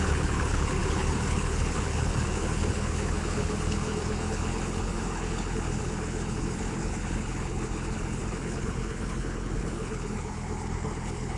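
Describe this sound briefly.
Same Deutz Fahr 50 hp 4WD tractor's diesel engine running steadily under load while it drives a rotavator through wet paddy mud. It grows louder as the tractor comes close.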